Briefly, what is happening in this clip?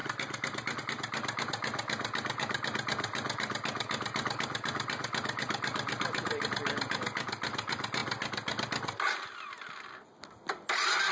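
2001 Suzuki Savage's single-cylinder engine running at one steady, raised speed with an even firing beat. The engine sits as if the throttle were half open and does not respond to the throttle.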